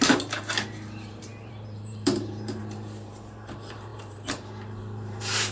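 Handling noises as an air compressor is set into a motorbike's tail section and its wiring is handled: a few separate clicks and knocks of hard parts, and a short rustle near the end, over a steady low hum.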